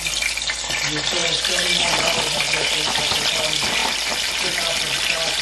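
Battered chicken tenders frying in hot oil in a pan: a steady sizzle with crackling pops.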